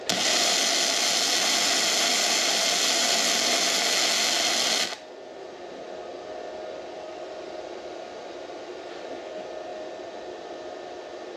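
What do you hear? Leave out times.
Hynade MTS155 FX flux-core wire welder's arc crackling and hissing, spitting spatter, in two runs.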